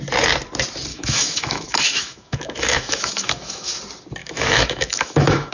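Cardstock rustling and sliding under a hand as one paper layer is pressed and smoothed onto another, in a string of short swishes. A few sharp snaps come about five seconds in.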